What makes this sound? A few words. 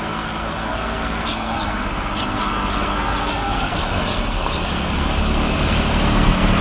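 car engine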